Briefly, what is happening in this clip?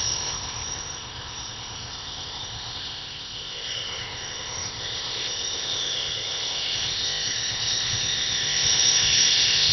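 Sound system of a ScaleTrains Union Pacific 'Big Blow' gas turbine model locomotive playing a steady jet-like turbine hiss as the train runs.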